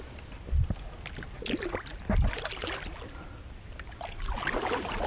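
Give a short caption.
Strokes of a double-bladed Vibe kayak paddle.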